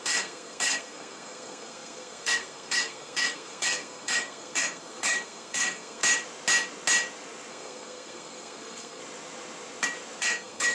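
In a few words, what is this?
hammer on anvil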